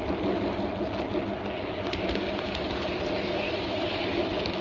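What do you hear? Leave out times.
Garden-scale model train running along its track, heard from on board: a steady mechanical hum with several held tones, broken by a few sharp clicks.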